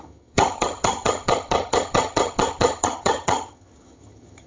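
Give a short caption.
Small hammer tapping on a pry bar wedged in the seam between a Toyota U140 transaxle's aluminium case and its rear cover, to break the sealed cover loose. A few single taps.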